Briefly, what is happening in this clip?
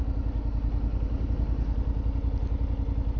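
Honda NC750X's parallel-twin engine idling with a steady low throb.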